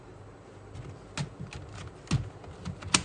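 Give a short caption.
Several sharp plastic clicks and knocks as a laptop SO-DIMM RAM module is pushed into its memory slot and the laptop's plastic base is handled.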